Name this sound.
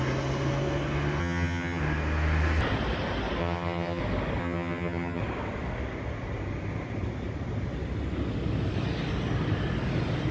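jet engine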